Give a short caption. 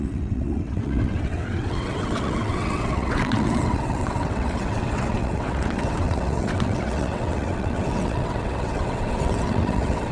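Absima Sherpa RC scale crawler climbing loose gravel.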